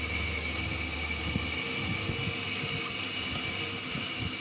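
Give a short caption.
Double-spindle CNC mill-turn machine running.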